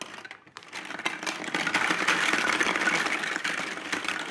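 Large plastic toddler building blocks being tipped out of a toy bag onto a wooden floor: a dense clatter of many small knocks that builds about half a second in and is loudest in the middle.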